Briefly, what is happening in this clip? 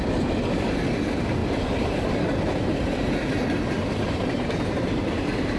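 Freight cars of a mixed freight train rolling past at close range: pipe-loaded flatcars, tank cars and open hoppers, their wheels making a steady rumble on the rails with occasional clicks.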